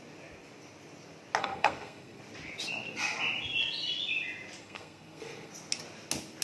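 Frying pan set down on a gas stove's metal grate with two sharp knocks, over a steady low hiss from the lit burner. A few high chirps follow, and a few lighter clicks come near the end.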